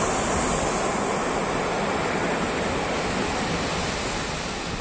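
Sea surf washing onto a sandy beach: a steady rushing noise that eases off slightly near the end.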